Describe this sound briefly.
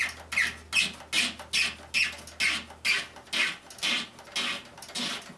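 Hands working flexible water-cooling tubing onto a fitting and twisting the compression fitting tight, a series of short scraping rubs.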